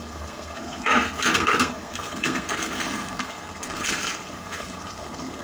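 Kitchenware knocking sharply against a pan of cabbage, potato and masala about a second in, followed by a few quick clatters, then soft scraping and sizzling as the food is worked in the pan.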